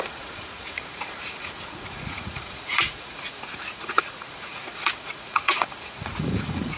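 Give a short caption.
Wooden parts of a target stand knocking and clacking as they are handled and fitted together: a few sharp knocks.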